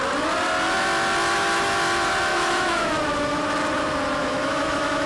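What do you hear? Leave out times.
Gravity 250 FPV racing quadcopter's motors and propellers whining, heard from its onboard camera.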